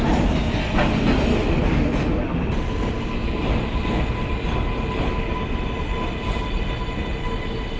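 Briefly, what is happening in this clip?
New York City subway train running along the platform.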